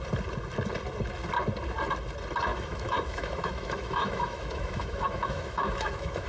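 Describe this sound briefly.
Horses' hooves clip-clopping.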